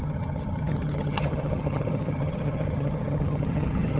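BMW G310 GS single-cylinder motorcycle engine running at low road speed as the bike slows, with a steady rumble and little wind noise. A short sharp click about one and a half seconds in.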